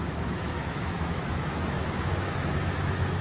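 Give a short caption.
Steady city street traffic: scooters and cars passing along the road, rising and easing as they go by.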